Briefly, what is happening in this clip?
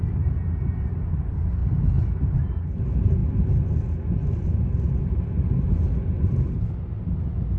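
A car driving at steady road speed: an even low rumble of engine and tyres on the highway.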